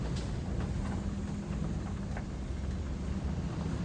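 Truck driving slowly, at about 15 miles an hour, on a crushed-stone gravel road, heard from inside the cab. A steady low rumble of engine and tyres, with a few light ticks.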